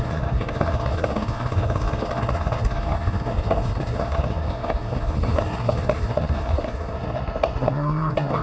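Vehicle engine running steadily while moving along a road, with a low road and wind rumble.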